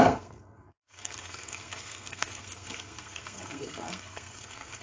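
Dumplings sizzling as they fry in a little oil in a pan: a steady, even frying hiss that starts after a brief cut about a second in. A short loud sound comes right at the start.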